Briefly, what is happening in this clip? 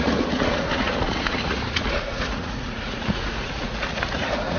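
Mountain bike rolling along a dirt singletrack trail: tyre noise on the ground, with the bike rattling and knocking over bumps and roots again and again.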